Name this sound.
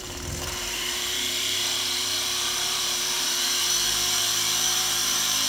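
rotary tool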